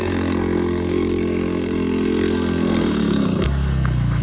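Motorcycle engine running at steady revs for about three seconds, then its pitch drops. A sharp knock follows, and the engine carries on at a lower pitch.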